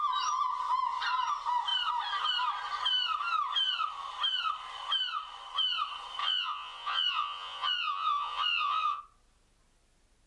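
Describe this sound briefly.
A flock of seagulls calling.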